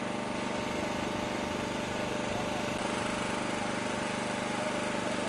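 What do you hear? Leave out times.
Small engine running steadily, a continuous even buzz.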